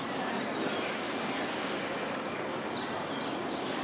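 Steady outdoor ambient noise, an even wash of sound with no single clear source, with a few faint high chirps in the second half.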